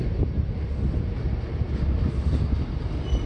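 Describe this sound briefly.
MBTA commuter rail coaches rolling past alongside a station platform, making a steady rumble. Wind is buffeting the microphone.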